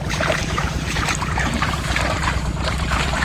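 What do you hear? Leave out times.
Wind buffeting the microphone, with irregular sloshing steps of people wading through shallow water and wet grass, over a steady low hum.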